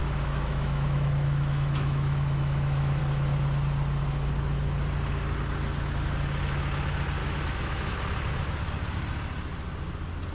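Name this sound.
diesel engine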